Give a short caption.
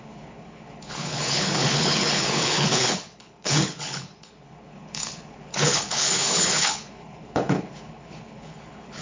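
Electric drill boring a starter hole through a particleboard table top, to start a jigsaw cut-out. It runs in several bursts with a steady whine.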